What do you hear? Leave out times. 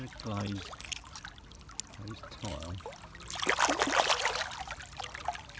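Shallow river water running and trickling around hands rummaging through the stream bed.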